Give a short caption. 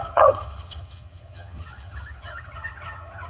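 A small dog barks excitedly at the handler's raised hand.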